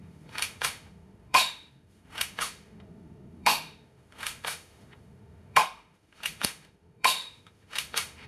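Spring-powered toy Glock 18 pistol being cocked and fired again and again: six sharp snapping shots about two seconds apart, each shot after the first preceded by a quick pair of clicks as the slide is racked back to cock the spring.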